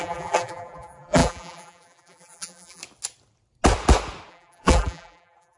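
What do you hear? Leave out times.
CZ 75 SP-01 Tactical pistol firing four shots.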